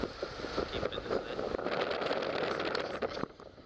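A yakatabune cruise boat running under way, a steady rush of motor and water noise with wind buffeting and crackling on the microphone. The noise drops suddenly about three and a half seconds in.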